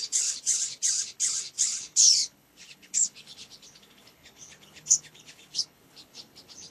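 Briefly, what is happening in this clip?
Male sunbird (sogon) singing long, rapid runs of high-pitched chirps and trills, with short pauses between bursts.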